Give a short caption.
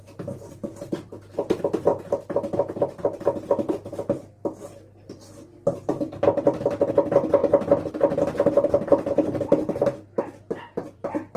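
A spoon beating cake batter in a stainless steel mixing bowl: fast, rhythmic scraping and tapping.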